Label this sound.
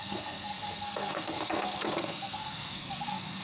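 battery case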